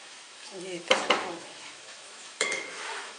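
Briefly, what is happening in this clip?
A spoon scraping and knocking against a cooking pot while stirring macaroni.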